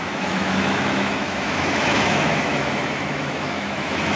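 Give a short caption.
Steady rushing background noise that swells and fades a few times.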